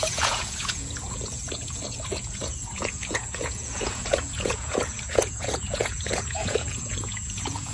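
A Thai Ridgeback dog lapping water from a puddle, at about three laps a second.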